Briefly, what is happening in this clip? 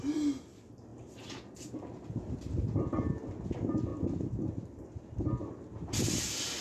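A man breathing hard from the exertion of a heavy bench press set.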